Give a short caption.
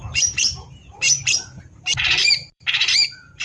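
Long-tailed shrike singing a rapid, unbroken run of short, varied chirps, whistles and harsher chattering notes, full of mimicked phrases of other birds. This is the 'gacor' singing of a male in high breeding condition and fighting mood.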